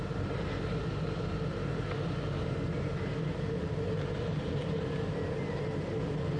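Motor vehicle engine running steadily, a constant hum with no change in pitch.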